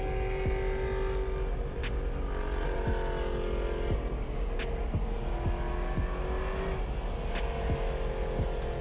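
BMW E92 M3's S65 V8 with an aftermarket titanium exhaust, running at highway speed and heard from inside the cabin. Its steady drone steps down and back up in pitch a few times under a constant low road rumble, with a few sharp clicks.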